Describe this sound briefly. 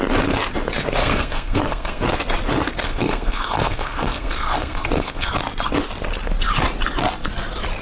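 Close-miked biting and chewing of porous refrozen shaved ice, a dense run of crisp crunches and crackles throughout.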